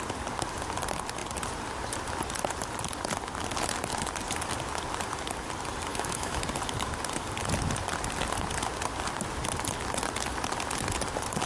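Raindrops pattering on wet leaves: irregular sharp drips, a few a second, over a steady hiss.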